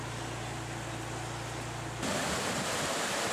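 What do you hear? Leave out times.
Rushing noise of surf and wind.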